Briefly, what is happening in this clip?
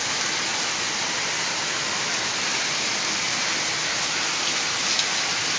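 Heavy rain pouring down steadily, an even hiss.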